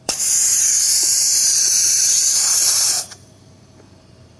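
A click, then a loud, steady, high-pitched hiss of oxygen rushing through a small-volume nebulizer turned up to a high flow rate, about 20 litres per minute. The hiss cuts off suddenly after about three seconds.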